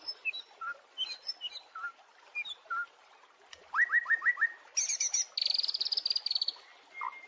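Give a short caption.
White-rumped shama (murai batu) singing: loud phrases of varied whistles, rapid trills and chirps, with short pauses between phrases.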